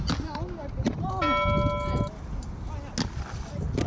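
Aggressive inline skates knocking on a concrete skatepark ledge: three sharp knocks, near the start, about a second in and after three seconds, as the skater lands and grinds a trick. Voices sound in the background, and a steady held tone lasts about a second in the middle.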